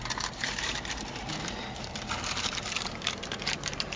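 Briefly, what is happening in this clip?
Paper sandwich wrapper crinkling and rustling in irregular bursts as a wrapped burger is handled and bitten into.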